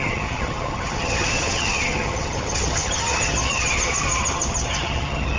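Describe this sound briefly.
Forest birdsong.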